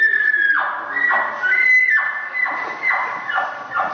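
A contestant blowing a game call that imitates a wild animal: a long, high, whistle-like note that sags slightly in pitch, then a run of shorter, raspy calls about every half second.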